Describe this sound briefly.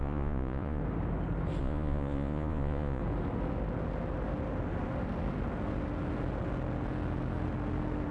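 Heavy lorry on the move: a DAF 3300 tractor unit's diesel engine running steadily under load, with road and tyre noise from the multi-axle low-loader carrying a steam locomotive.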